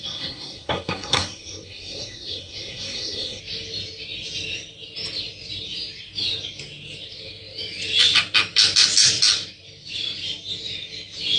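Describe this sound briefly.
Budgerigar chicks begging while being hand-fed: a steady high chittering.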